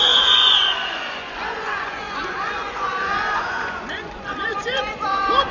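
A loud, high shout for about a second as the fighters clash, followed by overlapping voices and chatter from the crowd and officials in a large hall.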